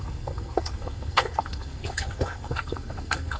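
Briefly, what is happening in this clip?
A raccoon foraging at the edge of a pond: irregular small clicks and ticks.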